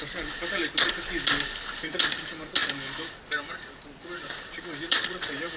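Paintball markers firing: about half a dozen sharp pops at uneven intervals, with faint distant voices between them.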